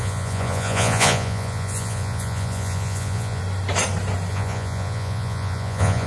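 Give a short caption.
Hitachi hydraulic excavator's diesel engine running steadily under working load.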